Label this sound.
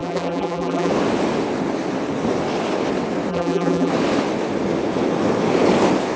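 sea waves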